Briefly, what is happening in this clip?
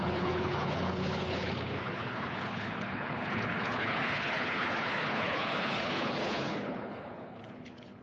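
Highway traffic passing close by: a semi-truck and cars go past with a loud rush of engine and tyre noise.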